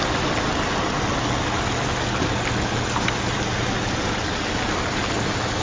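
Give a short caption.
Small ornamental fountain, its jets splashing steadily into a shallow basin, over a low steady hum.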